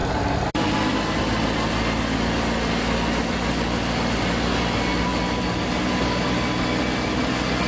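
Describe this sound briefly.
Compact tractor diesel engines, among them a red Mitsubishi Shakti, running steadily as the tractors drive along.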